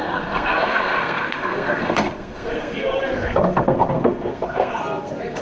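A pool cue striking the cue ball with one sharp click, followed a second and a half later by a quick cluster of lighter clicks as the balls collide and a yellow is potted. Faint murmured chatter runs underneath.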